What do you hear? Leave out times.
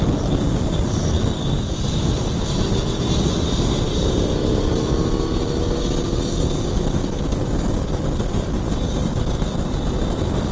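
Sportbike on the move, with heavy wind rush over the microphone and the engine note gliding up and down beneath it through the gears.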